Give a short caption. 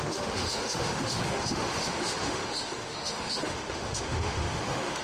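Water sloshing and splashing as a herd of African elephants bathes and wrestles in a muddy dam, the sound swelling and fading unevenly.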